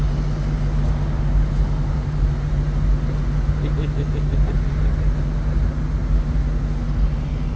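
Vehicle engine running with a steady low hum.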